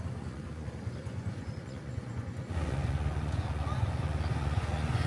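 Motorbike engine running close by, a low, even pulsing engine sound that gets louder about two and a half seconds in and then holds steady.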